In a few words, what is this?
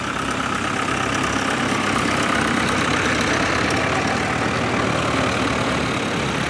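tractor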